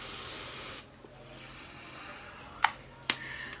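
Aerosol deodorant spray sprayed under the arm in one hissing burst lasting about a second. Two sharp clicks follow near the end.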